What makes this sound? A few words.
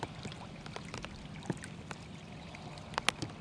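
flowing water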